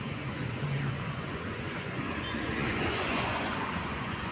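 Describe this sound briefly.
Busy street traffic.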